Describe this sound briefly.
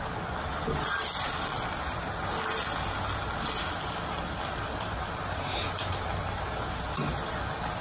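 Chicken pieces sizzling in a stainless steel pan as a metal spoon stirs them.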